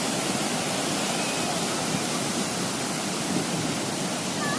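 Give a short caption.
Sea surf breaking and washing up a sandy beach: a steady, even rushing of waves.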